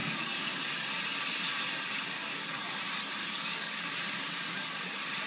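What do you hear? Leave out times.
Steam locomotive No. 734 hissing steadily as steam vents from the top of its boiler.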